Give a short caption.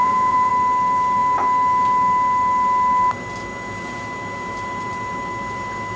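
Steady sine-wave test tone from a speaker driven by a BITX transceiver's audio amplifier.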